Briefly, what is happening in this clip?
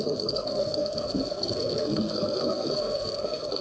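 Scuba diver breathing through a regulator underwater. Each breath is a short hiss on the inhale.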